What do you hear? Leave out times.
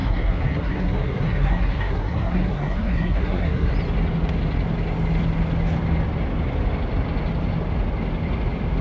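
Harbour tug's diesel engines running with a steady deep rumble as the tug pushes against a large container ship's hull.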